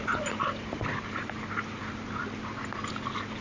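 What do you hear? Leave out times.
Dogs giving short, faint yips and whimpers over a steady low hum.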